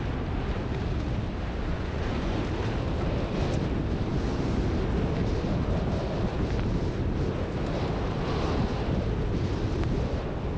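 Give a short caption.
Wind rushing over the microphone of a skier's camera during a run: a steady loud rumble that swells and eases a little, with no pauses.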